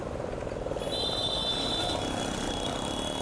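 Motorcycle running on the road with traffic noise around it. A steady high-pitched tone comes in about a second in and holds.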